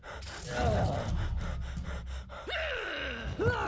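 Dubbed character voice gasping, with short cries that fall in pitch, over a steady low rumble.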